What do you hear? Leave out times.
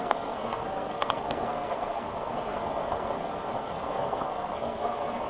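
Hoover A8506 washer-dryer filling with water for a cotton rinse: a steady rush of incoming water.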